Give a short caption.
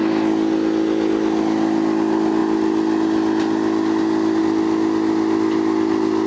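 Bearcat CH8993H wood chipper, driven by a 35 hp Briggs & Stratton Vanguard V-twin, running steadily at speed.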